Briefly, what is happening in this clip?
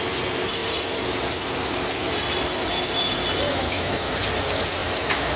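Butter melting and sizzling in a frying pan over a gas burner: a steady hiss.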